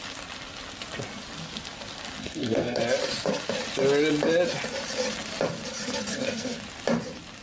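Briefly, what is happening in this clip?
Eggs frying in hot oil in a steel wok, sizzling steadily.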